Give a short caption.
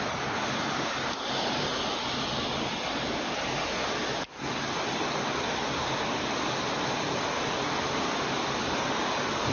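Shallow river water rushing over a concrete spillway.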